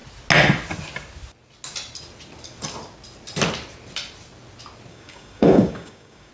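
Scattered knocks and thumps of a dog moving about with a hard chew toy on a wooden floor. The loudest is a sharp knock about half a second in, with another heavy thump near the end.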